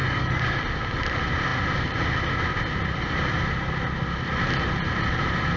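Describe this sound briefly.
Motorcycle engine running at a steady cruising speed, with wind and road rumble on the bike-mounted camera's microphone.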